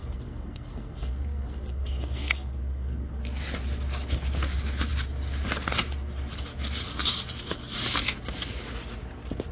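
Pages of an old book being turned by hand: paper rustling and flicking in several short bursts, loudest about six and eight seconds in, over a steady low hum.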